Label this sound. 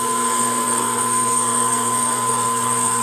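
lathe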